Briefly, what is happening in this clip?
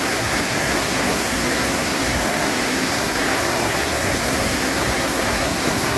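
Large waterfall cascading over a rock face: water pouring and splashing in a steady, unbroken rush.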